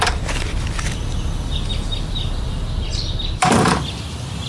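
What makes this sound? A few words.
door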